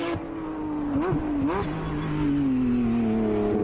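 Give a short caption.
Porsche 997 rally car's flat-six engine driven hard, its note climbing under full throttle and dropping sharply at gear changes and lifts, over and over.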